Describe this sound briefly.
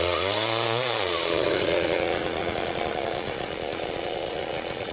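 Ryobi chainsaw cutting fallen wood.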